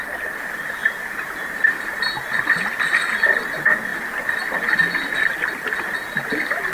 Varvsgatan, Härnösand, Sverige - Under water 2
The sound is recorded underwater at the quay on Skeppsbron in Härnösand. It's a strong wind. The sound is recorded with hydrophonic microphones.
Norrland, Sverige